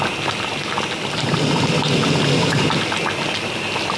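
A large pot of stewed potatoes bubbling at a simmer, with many small pops from bursting bubbles.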